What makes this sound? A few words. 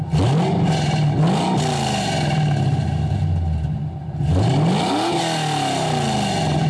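car exhaust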